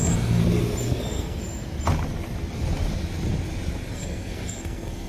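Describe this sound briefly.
Wind and road noise of a moving car, heard from an open window as a loud, steady rush.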